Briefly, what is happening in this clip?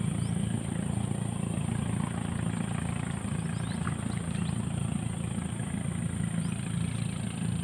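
A steady low engine drone.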